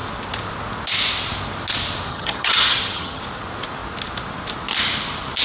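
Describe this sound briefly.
Hand-handling noise from fitting tire sticker lettering onto a car tire's sidewall: scattered sharp clicks and taps.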